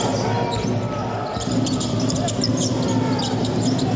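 Basketball arena ambience: a steady crowd murmur, with short sharp ball and shoe sounds from the court coming thicker in the second half.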